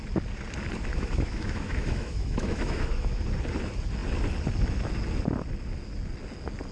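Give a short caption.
Mountain bike descending fast on a gravel trail: tyres rolling over loose stone and wind rushing on the microphone, with frequent short knocks and rattles from the bike over bumps.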